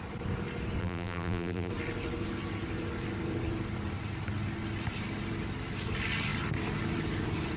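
A soccer ball struck by a foot on grass: a light tap about four and a half seconds in and one sharp thump about six and a half seconds in. Under it runs a steady engine hum with a low rumble.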